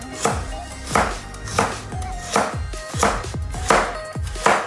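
Chef's knife dicing carrot into small cubes on a plastic cutting board: seven even chops, about one every two-thirds of a second.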